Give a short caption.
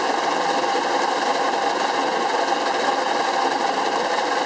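Small steam engine of a Pence Bull Pup steam tractor, a steam shovel swing engine, running steadily with a fast, even mechanical clatter as it drives the machine's belt pulley.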